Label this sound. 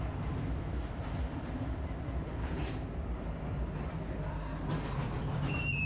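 ghost train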